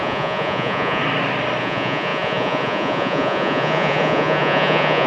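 Airliner engines running with a steady rushing noise, growing slightly louder in the last couple of seconds.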